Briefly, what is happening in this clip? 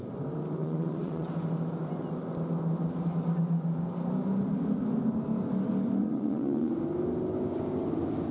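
Rigid inflatable boat's engine running under way.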